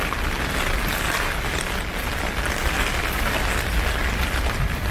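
Heavy typhoon rain falling steadily, a dense even hiss with a low rumble underneath and a few sharper taps near the end.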